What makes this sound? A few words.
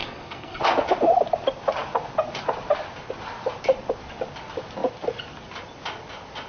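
poultry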